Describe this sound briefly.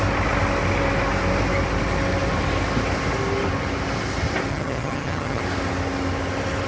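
Komatsu PC240LC-10 super long front excavator's diesel engine running steadily under load with a steady whine over a low rumble, as the hydraulics work the long arm and bucket.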